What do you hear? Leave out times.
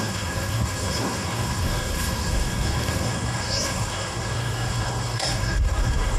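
Rural ambience.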